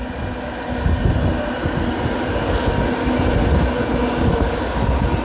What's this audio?
Sound effects > Vehicles
Recording of a tram (Skoda ForCity Smart Artic X34) near a roundabout in Hervanta, Tampere, Finland. Recorded with a Samsung Galaxy S21.